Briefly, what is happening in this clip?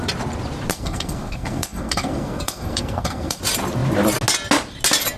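Hand hammer striking a steel knife blade forged from a rusted chainsaw bar on a small anvil.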